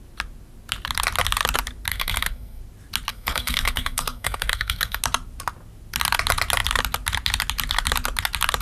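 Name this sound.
mechanical keyboard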